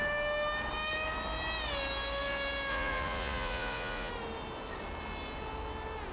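The electric motor and propeller of a Z84 flying wing, whining overhead. The pitch drops about one and a half seconds in and slides lower, then dips again near the end.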